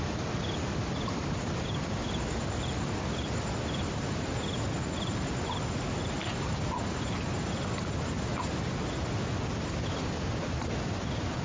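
Outdoor forest-floor ambience: insects chirping in short regular pulses, about two a second, fading out after roughly the first half, over a steady high-pitched whine. A few faint rustles and clicks come from a young monkey moving through leaves and undergrowth, the sharpest right at the start.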